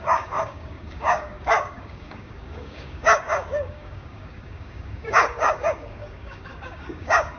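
White cockatoo barking like a dog: short, loud barks in bursts of two to four, about every two seconds.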